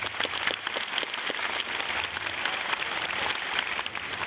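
Audience applauding: many hands clapping at once in a dense, irregular patter.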